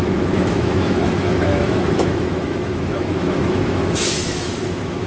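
Steady low hum of an airport people-mover train car standing at a station, heard from inside the car, with faint passenger voices. A short hiss comes about four seconds in.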